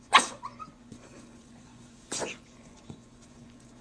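Small dog making two short, sharp sounds about two seconds apart, the first the louder, with a brief squeak just after it.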